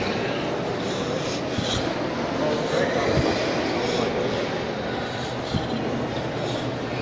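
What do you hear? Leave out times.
Shopping-mall food court ambience: a steady rushing hum with indistinct voices of people talking in the background.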